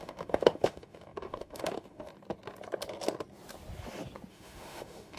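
Cardboard Funko Pop box with a clear plastic window being handled and opened one-handed: irregular crinkling, clicks and scraping of the packaging, with a short hissing rustle about four seconds in.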